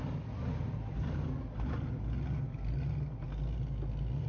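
A vehicle engine running with a low, uneven rumble.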